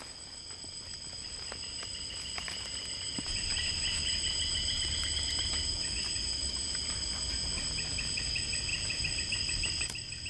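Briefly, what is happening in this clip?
Night chorus of tropical forest insects: two steady, high-pitched buzzing tones with another insect's rapid chirping trills coming and going, over a low rumble.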